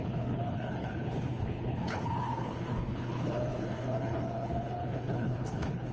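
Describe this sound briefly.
JR Shikoku 8000 series electric train heard from inside the car as it pulls away: a steady low hum with a few sharp clicks.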